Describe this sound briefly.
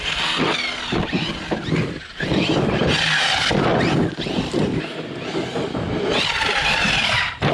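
Brushless electric motor and drivetrain of an Eachine EAT02 RC monster truck whining, the pitch rising and falling again and again as it speeds up and slows, over the noise of its tyres on loose dirt.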